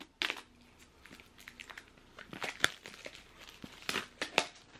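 Wrapping being torn and peeled off a small cardboard AirPods Pro box, with hands handling the box: irregular crinkling and sharp little clicks.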